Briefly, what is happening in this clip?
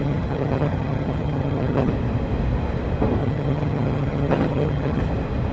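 Diesel railcar running along the line: a steady low rumble with scattered clicks and knocks of the wheels over rail joints.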